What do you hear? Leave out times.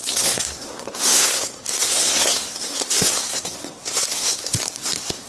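Footsteps crunching through dry leaf litter at a walking pace.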